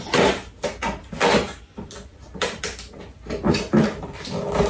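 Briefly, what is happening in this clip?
A cardboard tripod box being handled and opened, with a run of scrapes, rustles and knocks.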